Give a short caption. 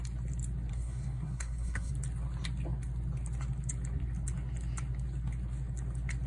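A cat chewing and lapping wet cat food from a plate: a steady run of small wet clicks over a low steady hum.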